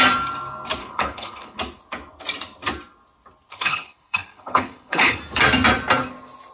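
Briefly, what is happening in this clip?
Metallic clicks and clanks from pumping the handle of a bottle-jack hydraulic shop press while it presses a bearing into a mower-deck spindle housing.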